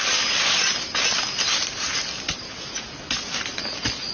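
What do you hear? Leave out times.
Scraping and crunching of dry soil and leaf litter as a hole is dug by hand with a small tool, with dry leaves rustling and a faint steady high insect whine underneath.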